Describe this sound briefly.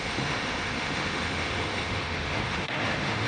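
A wooden mallet tapping a carving chisel.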